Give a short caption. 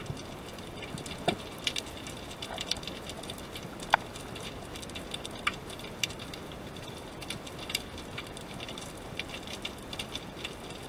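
Underwater ambience picked up by a camera in its waterproof housing: a faint, even hiss with scattered sharp clicks and crackles.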